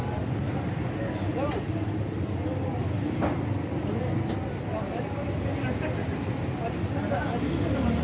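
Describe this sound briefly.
Busy street-market ambience.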